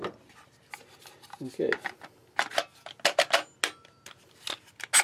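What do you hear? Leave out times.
Hard plastic clicks and knocks as Black & Decker 20 V lithium battery packs and a cordless drill are handled and set down on a workbench.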